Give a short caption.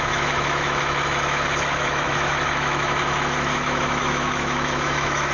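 Fire truck's diesel engine idling with a steady low drone.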